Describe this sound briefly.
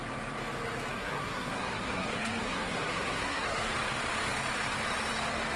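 Old red tipper truck's engine running at idle.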